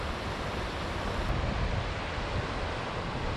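Shallow river rushing over limestone ledges and small stepped weirs: a loud, steady rush of water, with wind buffeting the microphone.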